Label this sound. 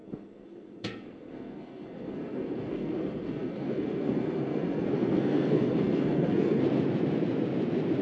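hammer, steam locomotive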